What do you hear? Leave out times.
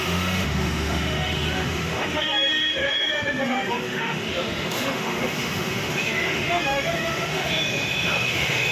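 Street-market din of people's voices and shouts.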